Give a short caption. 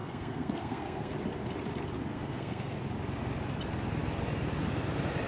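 Steady road and traffic noise, heard from a moving bicycle on a town road.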